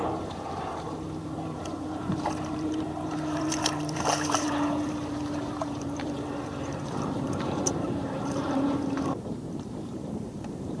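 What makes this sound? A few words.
water splash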